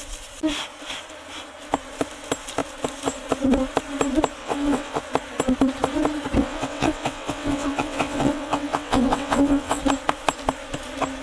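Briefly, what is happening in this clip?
A honey bee colony buzzing steadily as its hollow-log hive is smoked and cut open for honeycomb.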